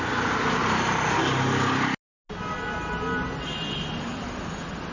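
Busy city street traffic: steady engine and road noise with short horn toots. The sound drops out for a moment a little over two seconds in, where the recording cuts.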